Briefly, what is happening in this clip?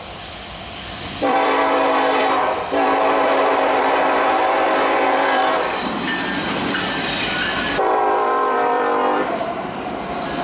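Norfolk Southern freight locomotive's air horn blowing grade-crossing signals: several groups of long and short blasts as the train works through successive street crossings. The blasts get longer as it nears.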